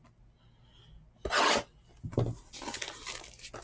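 Clear plastic shrink wrap being torn off a sealed trading-card box. There is a sharp rip about one and a half seconds in and a shorter one soon after, then a crinkling, scratchy rustle as the film is pulled away.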